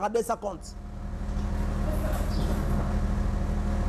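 A man's speech breaks off about a second in. A low, steady engine hum then swells up and holds, like a motor vehicle running close by.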